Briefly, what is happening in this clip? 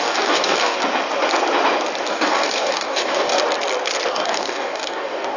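Kintetsu electric trains running on the tracks.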